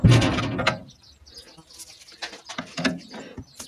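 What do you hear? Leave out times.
A screwdriver and pry bar prising apart the two glued halves of a 1.9 MultiJet intake manifold clamped in a bench vise: irregular metal clicks, scrapes and knocks.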